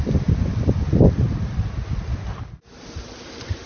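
Wind buffeting the microphone in uneven low gusts. The sound cuts out completely for a moment about three-quarters of the way through and is weaker afterwards.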